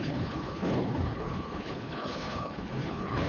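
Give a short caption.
Rustling of a nylon rain jacket and handling noise rubbing on a body-worn camera's microphone.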